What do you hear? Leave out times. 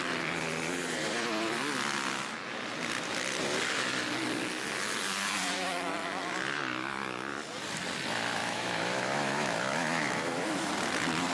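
Motocross bike engines revving hard as riders race past, the pitch climbing and dropping again and again with each throttle change.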